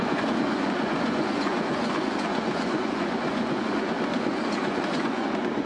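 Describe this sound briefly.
London Underground Metropolitan line trains running on the track.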